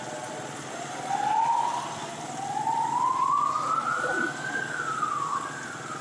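Infant long-tailed macaque screaming: a short rising cry about one and a half seconds in, then one long wavering call that climbs for a few seconds, peaks and slides back down.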